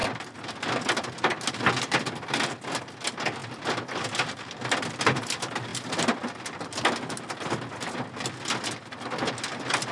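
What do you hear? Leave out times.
Small hail and rain striking the windshield and roof of a vehicle, heard from inside the cabin: a dense, irregular run of sharp taps and clicks.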